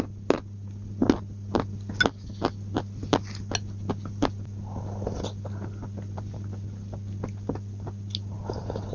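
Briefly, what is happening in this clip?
Close-up crunching as crumbly white chunks are bitten and chewed.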